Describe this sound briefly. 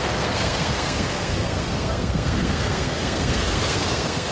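Choppy sea surf, small waves breaking and washing, with steady wind rushing and rumbling across the microphone.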